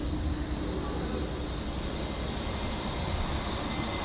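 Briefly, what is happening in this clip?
Wuppertal Schwebebahn suspended train at the station, its steel-wheeled running gear on the overhead rail giving a steady mechanical rumble with faint steady tones.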